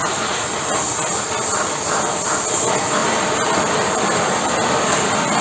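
Oxy-fuel gas torch flame hissing steadily as it heats an old aluminium part, burning off the soot coating to anneal the metal.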